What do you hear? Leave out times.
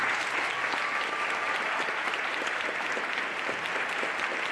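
A symphony orchestra's final chord stops and rings briefly in the hall's reverberation.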